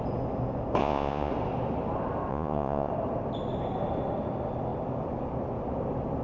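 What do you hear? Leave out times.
Indoor badminton play.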